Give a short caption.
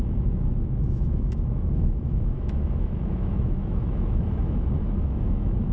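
Steady low road and engine rumble of a car driving along a road, with faint ticks now and then.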